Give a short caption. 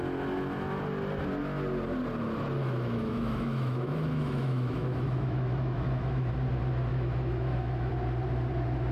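Ford Mustang GT V8 running on a chassis dyno, naturally aspirated without the nitrous shot, in a baseline power pull. It runs at a steady speed.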